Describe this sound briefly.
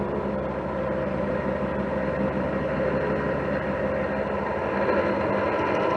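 Metal lathe running steadily with a large workpiece spinning in the chuck.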